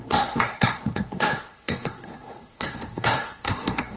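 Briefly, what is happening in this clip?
Steel 11 mm spanner clicking and clinking against a nut on a velomobile brake as it is fitted, turned and refitted to undo the nut: irregular sharp metal clicks.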